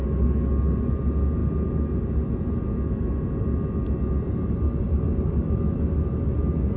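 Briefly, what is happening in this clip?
Cabin noise inside a CRJ-200 regional jet on approach: a steady low rush of airflow and engine noise with a few steady high whines from its rear-mounted GE CF34 turbofans.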